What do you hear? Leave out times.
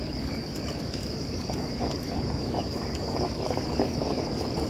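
Steady, high-pitched chirring of insects that never lets up. Close by, there are soft eating sounds and small ticks of hands and food on a metal tray.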